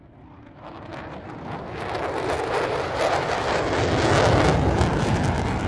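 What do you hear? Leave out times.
F-35 fighter jet's F135 turbofan engine roaring past in a display pass.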